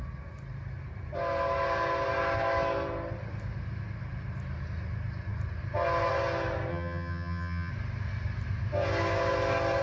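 Air horn of an approaching FEC GE ES44C4 freight locomotive sounding a long blast, a short blast, then another long blast that is still going at the end, the pattern of a grade-crossing warning. A steady low rumble of the oncoming train runs underneath.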